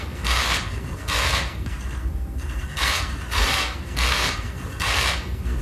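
Camera shutters firing in rapid bursts for a posed group photo: about seven short rattles of clicks, roughly a second apart, with a pause midway.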